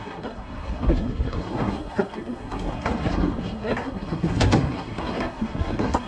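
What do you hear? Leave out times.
Wind buffeting the microphone aboard a small boat at sea, gusting up and down, with water noise around the hull.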